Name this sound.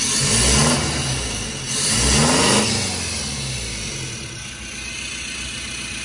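car exhaust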